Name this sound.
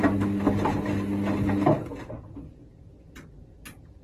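washing machine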